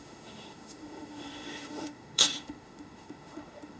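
Ballpoint pen scratching faintly on paper while a shape is drawn, with one sharp clink about two seconds in.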